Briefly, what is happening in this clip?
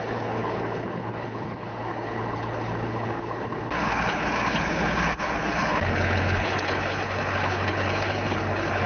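Heavy-equipment engines running steadily, from a Case crawler dozer and an excavator.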